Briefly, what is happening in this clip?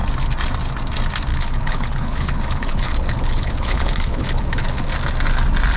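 Dense crackling and rustling over a steady low rumble.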